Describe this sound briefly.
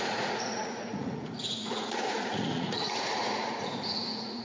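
Squash rally.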